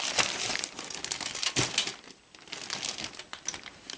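Clear plastic bags around plastic model-kit parts sprues crinkling and crackling as they are handled, full of small sharp clicks, in two stretches with a short lull about halfway through.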